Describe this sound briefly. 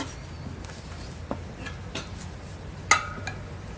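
Steel tire levers clinking and scraping against the chrome rim and spokes of a motorcycle wheel while the tire is worked over the rim by hand. The metallic clinks come at irregular intervals and some ring briefly.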